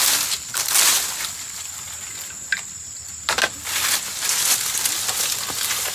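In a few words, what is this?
bamboo litter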